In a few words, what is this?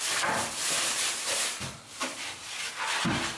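plastic strips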